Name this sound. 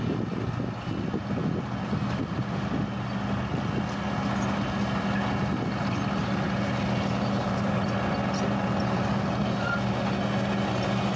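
diesel engine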